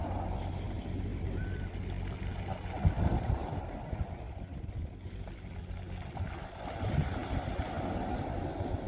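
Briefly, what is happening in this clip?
Sea waves washing in.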